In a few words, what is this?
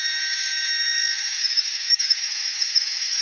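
milling machine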